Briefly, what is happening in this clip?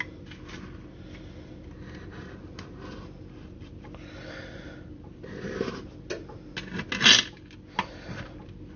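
Kitchen knife cutting a baked cheesecake with a ready-made graham cracker crust in a disposable aluminium foil pie tin: scattered short scrapes and clicks as the blade saws through the crust and knocks the foil.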